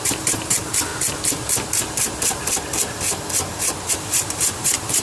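A wire brush scrubbing the corroded copper strands of a battery cable end, in quick, even back-and-forth strokes about four a second, scouring off the corrosion.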